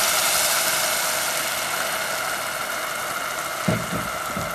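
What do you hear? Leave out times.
Tomato purée sizzling loudly in hot fat on a pan of browned onions as it is stirred with a wooden spoon.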